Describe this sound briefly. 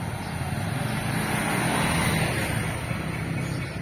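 Street traffic.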